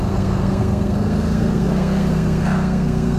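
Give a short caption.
Polaris Scrambler XP 1000 ATV's twin-cylinder engine running at low, steady throttle while the quad crawls along a muddy trail.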